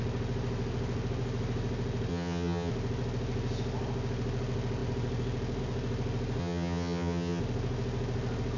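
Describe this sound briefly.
Loud, steady drone of a 2007 Orion VII diesel-electric hybrid bus heard from inside the cabin, from its Cummins ISB diesel engine and BAE HybriDrive system. It holds one unchanging low pitch with a few brief clicks and rattles.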